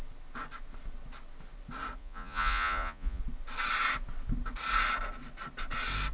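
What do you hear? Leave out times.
Sharpie felt-tip marker rubbing across drawing paper in many short, repeated strokes as black ink is laid down.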